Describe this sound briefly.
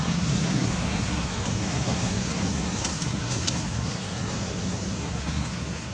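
Steady low outdoor rumble with scattered light crackles of dry leaves as macaques move and sit on leaf litter.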